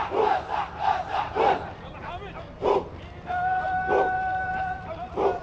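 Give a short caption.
A squad of parade troops shouting and chanting in unison as they jog past in formation.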